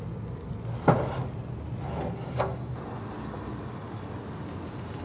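Metal tongs knocking against the grill grates of a Yoder YS640 pellet grill while strips of glazed bacon are turned over. There is a sharp clank about a second in and a lighter click about a second and a half later, over a steady low hum.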